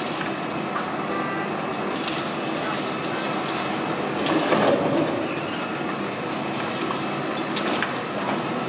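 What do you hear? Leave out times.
Continuous crunching and cracking of concrete and falling rubble as a high-reach demolition excavator's jaws break down a concrete multistorey car park, with heavy machinery running underneath.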